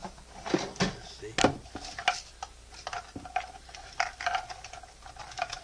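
Irregular clicks, clatter and rustling of a pile of patches and small items being handled and sorted by hand, with a few sharper knocks.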